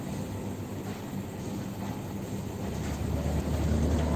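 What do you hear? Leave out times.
Concrete pump truck running under load while pumping concrete.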